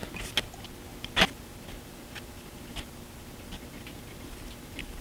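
A few faint clicks and taps of small craft materials being handled at a workbench, the loudest about one and a half seconds in, over quiet room tone.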